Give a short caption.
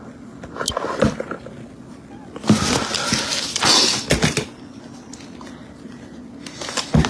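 Handling noises: a few sharp clicks and knocks.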